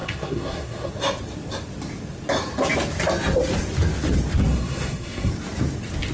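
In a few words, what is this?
footsteps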